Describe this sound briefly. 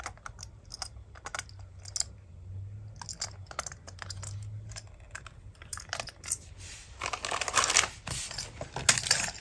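Small, sharp clicks and taps of a die-cast Tomica toy truck and its plastic boat load being handled in the hands.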